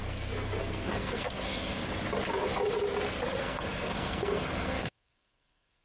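A car's engine idles as its tyre rolls over and squashes a row of inflatable plastic toys, with crackling, squeaking and a hiss of escaping air. The sound cuts off abruptly about five seconds in, leaving silence.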